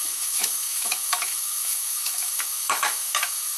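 Wooden spoon stirring chunks of pumpkin and onion in a stainless steel saucepan, knocking against the pot twice right at the start and three times about three seconds in, over a steady hiss.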